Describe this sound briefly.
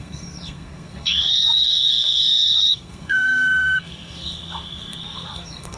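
Common iora in breeding condition calling.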